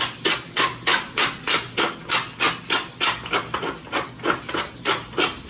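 Wooden pepper mill grinding black peppercorns, turned by hand in short twists, about three scratchy grinding strokes a second, a little softer for a moment past the middle.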